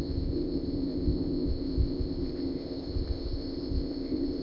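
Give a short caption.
Outdoor ambience: an uneven low rumble with a steady high, thin drone running over it.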